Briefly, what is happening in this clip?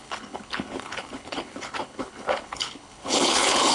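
Spicy stir-fried instant noodles being slurped and chewed.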